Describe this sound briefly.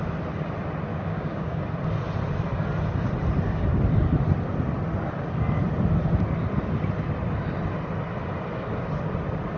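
Steady low engine rumble with a hum from a passing RoRo cargo ship.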